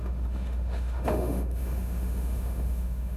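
A steady low electrical hum, with a few faint soft ticks and one short soft sound about a second in.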